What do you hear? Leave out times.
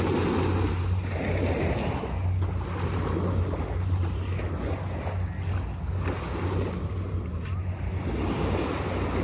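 Small sea waves washing up and draining back on a sandy shore.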